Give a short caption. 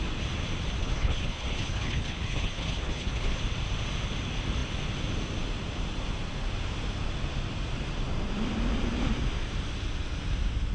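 Rushing spray and bow wave along the hull of a fast-running aluminium passenger boat, with heavy wind noise on the microphone.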